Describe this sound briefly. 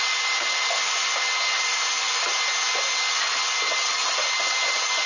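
Shop vacuum running steadily, a rush of air with a constant high whine, with scattered clicks and knocks as the nozzle is worked around the car.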